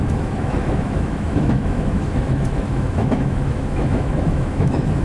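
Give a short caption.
Toyohashi Railway 1800-series electric train running along the line, heard from inside the car: a steady rumble of wheels on rail with a low motor hum and occasional faint clicks.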